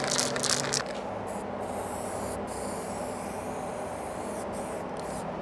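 Aerosol can of Würth zinc-rich primer spraying: a few short spurts, then a longer steady hiss broken by brief pauses as the primer is laid onto bare metal.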